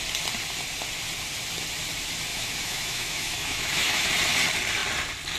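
About 3 kg of granulated sugar poured in a steady stream into water in a large metal pot: a steady hiss that tails off near the end as the pour stops.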